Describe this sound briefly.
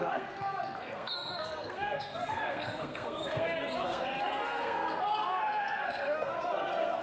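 Indoor handball play in a large echoing hall: the ball bouncing on the wooden court with scattered thuds, under ongoing shouts and calls from players and people around the court.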